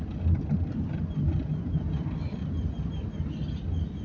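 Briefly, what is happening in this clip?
Car engine and tyre noise heard from inside the cabin while driving slowly down a street: a steady low rumble.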